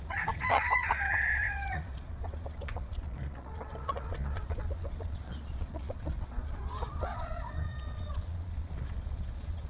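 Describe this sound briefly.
Rooster crowing.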